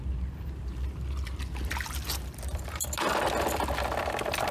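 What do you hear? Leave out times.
Water splashing and pouring.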